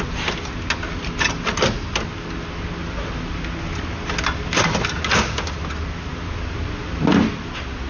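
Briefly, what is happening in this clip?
Metal parts and tools clinking and knocking as a large office copier is taken apart by hand, a dozen or so separate sharp knocks.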